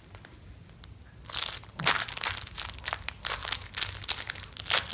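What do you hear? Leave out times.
Crinkle-paper toy crackling as a Shih Tzu chews and mouths it, in bursts of dense crackling with short pauses between them.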